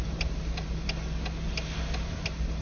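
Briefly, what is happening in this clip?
Car engine running steadily, heard from inside the cabin.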